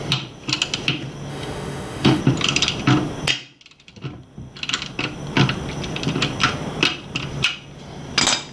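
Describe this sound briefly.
Irregular, sharp metallic clicks and clinks, some in quick runs, from a hand wrench being worked on the nut of a TPMS sensor's valve stem inside a wheel rim.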